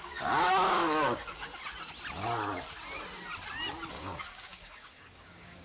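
Three short animal calls, each rising and then falling in pitch. The first is the loudest, about half a second in. Faint high chirps and a thin hiss run beneath them and drop away about five seconds in.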